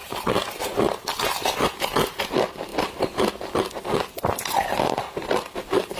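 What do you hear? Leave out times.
Close-up crunching of soft, snow-like freezer frost being bitten and chewed, a rapid run of crisp crunches.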